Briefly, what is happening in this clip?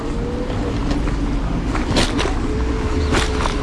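Street traffic heard from a moving electric scooter: a steady low road and wind rumble, with scattered clicks and rattles and a faint rising motor whine.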